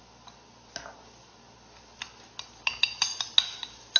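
Metal spoon clinking and scraping against a ceramic bowl and baking dish while spooning a thick paste into the dish. A couple of faint taps at first, then a quick run of sharp clinks in the second half.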